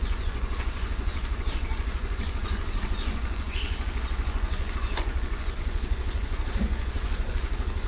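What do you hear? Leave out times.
Steady low engine rumble with a fast, even pulse, with a few scattered light clicks over it.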